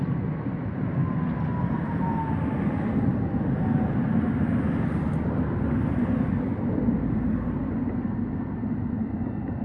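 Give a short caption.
A vehicle passing by: a rush of road noise that swells and fades.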